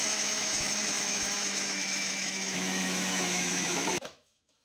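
Electric mixer grinder running at full speed, grinding biscuits to powder in its stainless-steel jar: a loud steady motor whine with a rushing hiss. It is switched off about four seconds in, and the motor cuts out and quickly spins down.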